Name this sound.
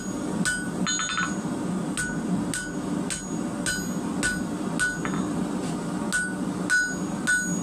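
hammer on anvil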